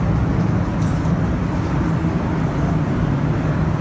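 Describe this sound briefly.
Steady low rumble of indoor background noise.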